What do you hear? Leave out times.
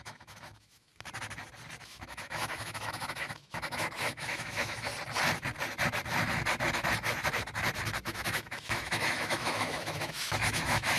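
Pencil shading on textured drawing paper.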